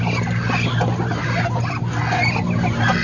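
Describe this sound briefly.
A crowd of young ducklings peeping, many small high chirps overlapping without a break.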